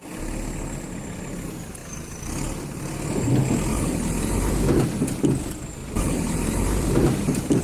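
JCB backhoe loader's diesel engine running steadily, getting louder about three seconds in, with several sharp knocks and clanks as the front bucket works.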